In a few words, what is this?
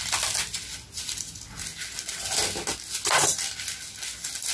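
plastic bag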